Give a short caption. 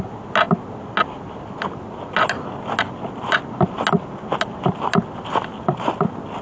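Footsteps crunching through dry fallen leaves, a string of irregular sharp crunches.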